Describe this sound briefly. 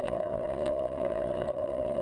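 Steady drone of a mountain bike's knobby tyre rolling on asphalt, heard close up from a low-mounted action camera with some wind on the microphone.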